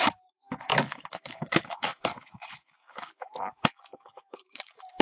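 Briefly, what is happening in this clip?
Clear plastic shrink-wrap being torn and crumpled off a sealed box of trading cards. A few separate crackles come first.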